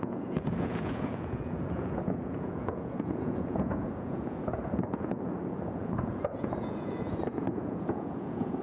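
Aerial firework shells bursting from several launch sites at once, a continuous rumble of booms with many sharp bangs and crackles overlapping in quick succession.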